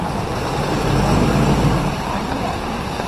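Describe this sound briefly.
Traffic on a wet road: a steady hiss of tyres on wet asphalt.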